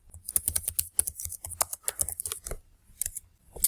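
Typing on a computer keyboard: a quick, irregular run of key clicks, with a brief pause near the end before a few more keystrokes.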